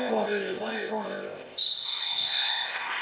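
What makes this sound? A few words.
buzzer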